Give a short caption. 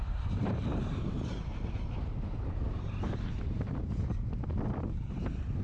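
Wind buffeting the microphone.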